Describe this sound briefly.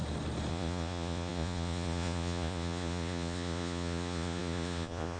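John Deere 1585 compact tractor's diesel engine running under load, driving a Pronovost front-mounted snowblower through deep, wet snow; a steady engine hum with the blower running.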